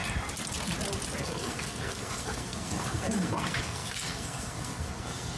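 Two dogs playing on wet concrete: light, scattered clicks and taps of claws and paws scrabbling about, with no barking.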